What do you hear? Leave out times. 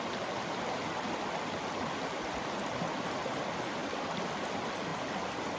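Shallow river running steadily over a bed of cobbles and small rocks: a continuous rushing babble of water through the riffles.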